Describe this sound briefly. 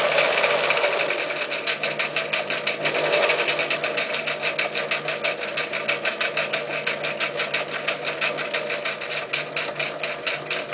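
Necchi Lydia 544 electric sewing machine stitching through thick denim, eight layers and jeans seams: a motor hum with rapid, even needle strokes.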